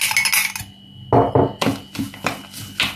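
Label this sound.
salad tossing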